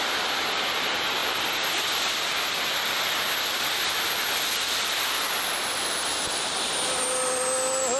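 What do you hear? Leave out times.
Small jet engine mounted on an electric scooter, running as the scooter rides up: a steady rushing noise with a high whine.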